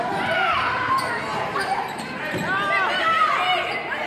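Sounds of a basketball game in a school gym: the ball bouncing on the hardwood floor, with players and spectators calling out throughout.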